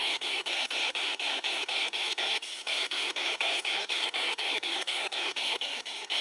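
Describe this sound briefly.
Spirit box sweeping through radio frequencies.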